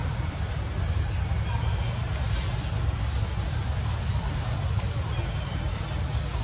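Steady, high-pitched drone of forest insects, with a steady low rumble underneath and a few faint short chirps.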